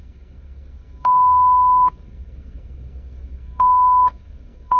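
Censor bleep: a steady 1 kHz tone that cuts in and out sharply three times. The first is under a second long and starts about a second in, the second is a short one near four seconds, and the third starts near the end.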